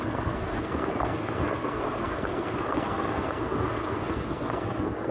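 Motor scooter running along a dirt road, heard from the pillion seat: a steady engine hum mixed with wind rushing over the microphone.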